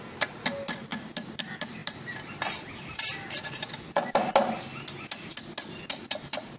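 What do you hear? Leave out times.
Hammer tapping a thin metal strip on a wooden bee box to bend it into an entrance gate.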